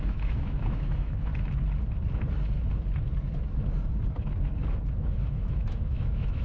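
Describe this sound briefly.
Wind buffeting a GoPro Hero11 Black's microphone during a mountain bike ride, heard as a steady low rumble, with trail hiss and a few sharp clicks from the bike.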